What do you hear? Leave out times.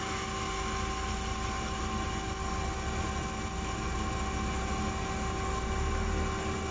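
Band sawmill blade sawing lengthwise through a small log: a steady whine of several level tones over a rushing noise.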